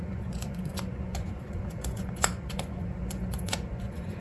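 Scattered small clicks and ticks of fingernails picking at and peeling the stubborn release liners off Stampin' Dimensionals foam adhesive squares and handling the paper, over a low steady hum.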